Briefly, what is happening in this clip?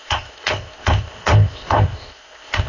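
Wooden poles and sticks knocking and clattering as a pole-built door frame is handled and fitted into a hut's doorway.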